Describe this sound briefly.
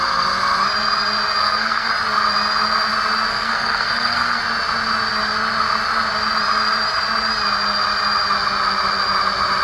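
Small quadcopter's four brushless motors and propellers whining steadily as it flies, the pitch wavering up and down with throttle, heard from the camera on the drone itself along with a rushing air noise.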